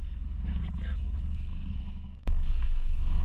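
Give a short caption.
Steady low rumble of wind buffeting the camera microphone on a moving skiff.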